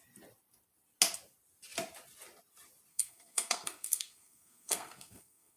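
A sticker label being peeled off a clear bowl by hand: irregular short, sharp crackles and clicks as the label pulls away and fingers tap the bowl, the sharpest about half a second in.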